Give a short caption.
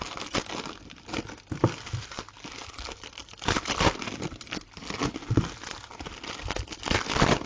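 Foil trading-card pack wrappers crinkling and rustling in irregular bursts as packs are torn open and handled.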